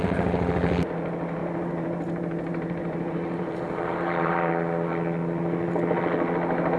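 Helicopter overhead, its rotor blades chopping loudly and rapidly at first. About a second and a half in the level drops suddenly to a steadier, quieter rotor and engine drone.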